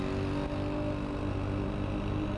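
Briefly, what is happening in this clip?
Motorcycle engine running at low speed, heard from the rider's own bike, its pitch rising and falling with the throttle.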